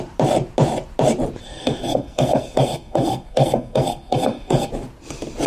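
Hand file rasping back and forth across the metal teeth of a 1/6-scale Tiger I drive sprocket, in short even strokes about three a second that thin out near the end. The strokes take the edges off the sprocket teeth so they engage the track better.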